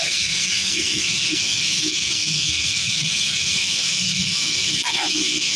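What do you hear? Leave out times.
Samosas deep-frying in hot oil in a steel kadhai: a steady sizzling hiss.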